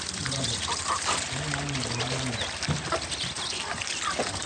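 Domestic geese feeding from a metal bowl of grain: a patter of small clicks and rustles as their bills work through the grain.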